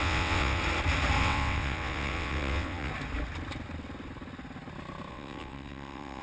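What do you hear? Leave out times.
Dirt bike engine running on a rough trail, its revs rising and falling with the throttle.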